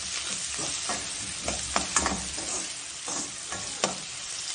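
Chopped onions sizzling in hot oil in a wok while a metal spoon stirs them, scraping and knocking against the pan again and again.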